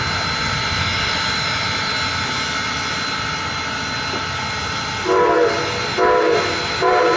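Steam whistle of Strasburg Railroad's 4-8-0 steam locomotive No. 475 giving three short blasts near the end, over the steady hiss of the standing engine. Three short blasts is the standard signal that the train is about to back up.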